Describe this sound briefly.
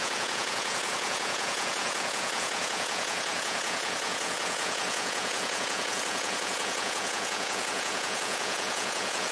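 Fiber laser engraving the steel head of a sledgehammer: a steady, rapid crackling buzz as the pulsed beam sweeps across the metal.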